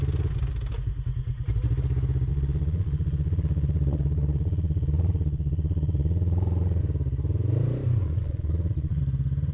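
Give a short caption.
Rock buggy engine running under load as it crawls up a rutted dirt hill, the revs rising and falling with throttle.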